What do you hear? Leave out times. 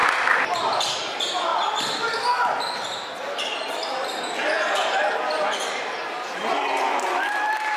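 Basketball being dribbled and bouncing on a hardwood gym floor during play, with players' and spectators' voices echoing in a large gym.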